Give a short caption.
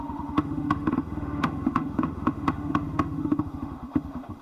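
Tula motorcycle's single-cylinder two-stroke engine being started: it spins up with a rising whine.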